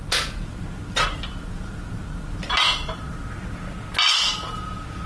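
Plate-loaded barbell clanking during bench press reps: four sharp metallic clanks a second or more apart, the last one ringing on briefly.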